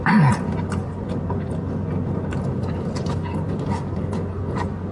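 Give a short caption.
Close-up chewing and biting of a burrito, with wet mouth clicks and smacks and the crinkle of its paper wrapper coming at irregular moments.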